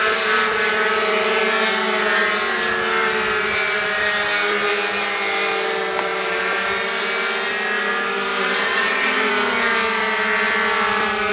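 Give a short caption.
Several small RC combat planes' two-stroke model engines running at once overhead, high-pitched, their pitches rising and falling against each other as the planes dive and turn.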